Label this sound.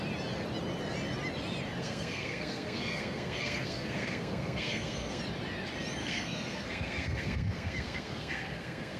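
gull flock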